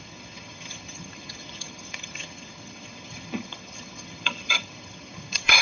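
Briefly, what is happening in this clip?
Cutlery clinking and scraping on a plate.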